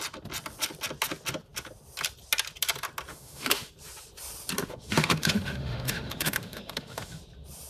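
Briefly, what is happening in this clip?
Rapid clicking, rattling and scraping of hands and hand tools working the ground wires and nuts at the battery.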